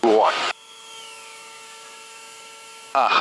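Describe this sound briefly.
Cabri G2's low rotor RPM warning horn, heard over the intercom.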